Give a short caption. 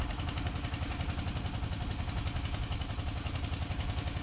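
Fishing boat's engine running with a steady low drone, with a few sharp clicks.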